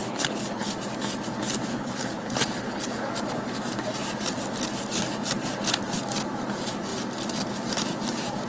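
Microfiber cloth buffing a brass belt buckle under firm pressure: faint, quick scratchy rubbing strokes, several a second, as the polish cream is buffed off to a shine.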